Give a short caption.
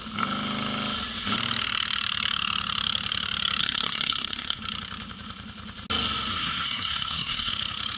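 Can-Am ATV engine pulling through sand.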